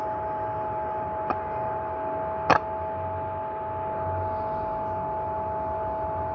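A steady humming whine on two pitches, with two sharp clicks about one and a half and two and a half seconds in, the second louder.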